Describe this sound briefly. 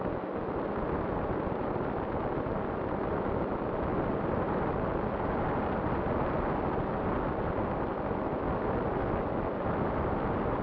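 Wind rushing over the onboard camera microphone of a Durafly Tundra RC plane in flight, loud and steady.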